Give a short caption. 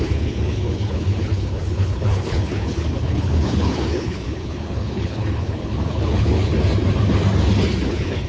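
Loaded CSX coal train's hopper cars rolling past close by: a steady heavy rumble with the wheels clicking and clacking over the track.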